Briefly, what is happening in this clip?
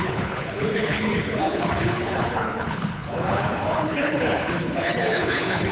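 Indistinct chatter of several people in a large, echoing sports hall, with frequent short thuds of objects hitting the hard floor.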